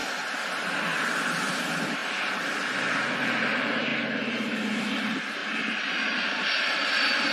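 Jet engines of a SriLankan Airlines Airbus A330 on landing approach, a steady roar from the recording playing on the laptop. A high whine comes in near the end as the plane passes close overhead.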